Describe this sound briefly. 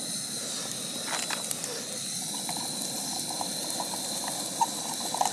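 Bread rounds frying in spiced oil in a camping cook pot over a gas stove: a steady sizzle and hiss, with a few light taps and scrapes of a fork against the pot as the pieces are turned.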